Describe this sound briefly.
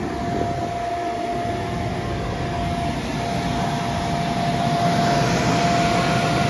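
Electric air blower running steadily.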